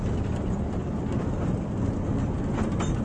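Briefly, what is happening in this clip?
Riding in an open carriage of a 600 mm narrow-gauge forest railway: a steady rumble and rattle of wheels and couplings on the track, with sharp clicks now and then from the rails.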